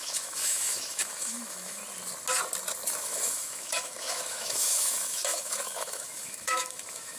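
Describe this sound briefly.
Soup simmering in a pot over an open wood fire: a steady hiss with sharp crackles and pops scattered through, a few of them louder.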